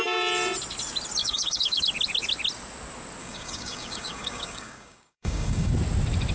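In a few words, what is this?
birds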